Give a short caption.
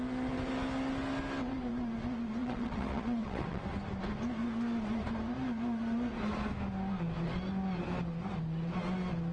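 Škoda Fabia S2000 rally car's 2.0-litre four-cylinder engine at full throttle, heard from inside the cockpit.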